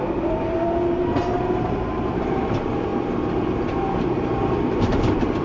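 Tractor pulling away with a hay rake: the engine and drivetrain whine climbs in pitch as it speeds up, then runs steadily, with scattered light clicks and rattles.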